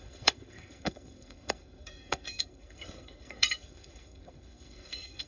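A series of sharp metallic clinks, about five, some ringing briefly, around a steel flywheel ring gear being heated in a small wood fire before it is fitted.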